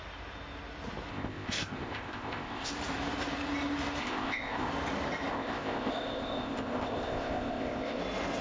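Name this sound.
freight train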